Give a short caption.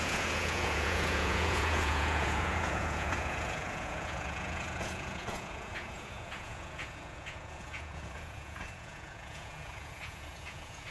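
Passenger coaches of a KAI local train passing close by, wheels clicking over the rail joints.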